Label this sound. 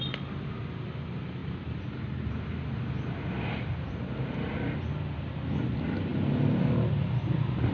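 vehicle engine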